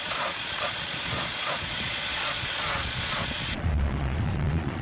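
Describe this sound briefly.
Angle grinder with a sanding disc running at speed against a wooden knife handle.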